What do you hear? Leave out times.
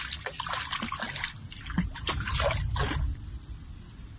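A dog wading in a shallow stream: faint wet clicks and drips.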